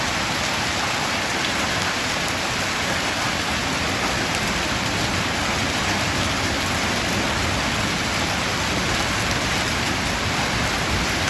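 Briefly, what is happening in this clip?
Heavy rain mixed with hail falling steadily on hard ground, an even hiss with a few faint ticks.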